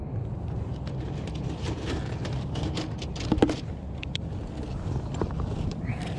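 Fishing gear being handled: a run of light clicks and knocks, the sharpest about three and a half seconds in, over a steady low rumble.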